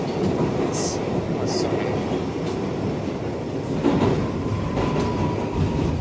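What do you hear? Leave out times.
Interior running noise of a New York City Subway R62A car on the 1 line: a steady loud rumble of wheels on rail with clickety-clack, as the train runs into a station.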